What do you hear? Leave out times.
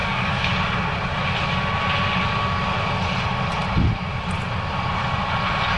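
A John Deere S670 combine running under load as it harvests corn: a steady engine drone and machine hum with a constant high whine.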